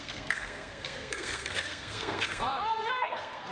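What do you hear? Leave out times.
Fencing bout: sharp clicks and thuds of feet stamping on the metal piste and blades striking.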